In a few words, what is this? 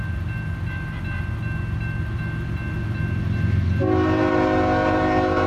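train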